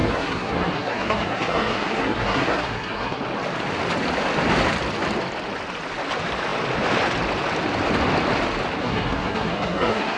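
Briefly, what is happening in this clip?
Sea surf.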